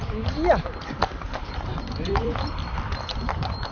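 Hooves of several Friesian horses walking on an asphalt road, an uneven clip-clop of sharp knocks a few times a second.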